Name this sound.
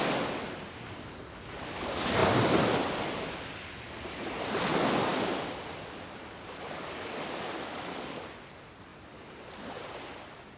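ocean waves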